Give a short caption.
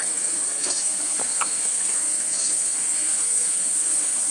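Rainforest insects: a steady, high-pitched buzz.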